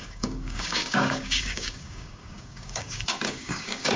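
Scattered sharp metal clicks and light scrapes of snap-ring pliers working the retaining snap ring on the fuel pump module in the top of the fuel tank, the loudest click about a second in.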